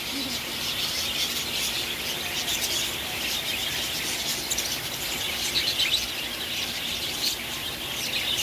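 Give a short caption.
Budgerigars chattering: a dense, continuous stream of short high chirps.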